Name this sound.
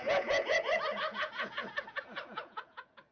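laughter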